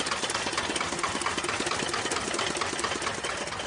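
Small stationary diesel engine driving a sugarcane juice crusher, running steadily with a rapid, even clatter.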